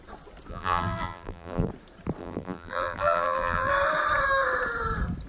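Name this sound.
rooster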